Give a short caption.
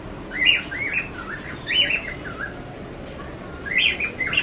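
Small pet parrots chirping.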